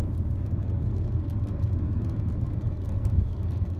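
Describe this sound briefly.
Steady low rumble of a car's road and engine noise heard from inside the cabin while driving.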